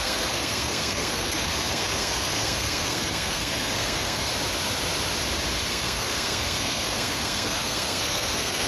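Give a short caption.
Waterfall's falling water making a steady, even rush.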